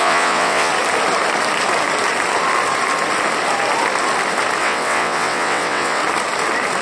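Large audience giving a standing ovation, dense steady applause that eases slightly toward the end.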